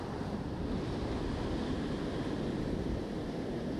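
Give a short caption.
Ocean surf breaking and washing up the beach in a steady rush that swells and eases with the waves, with wind buffeting the microphone.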